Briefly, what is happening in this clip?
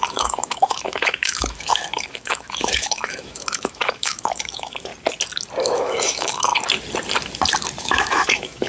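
Close-miked chewing and slurping of noodles: a steady run of small wet mouth clicks, smacks and squishes.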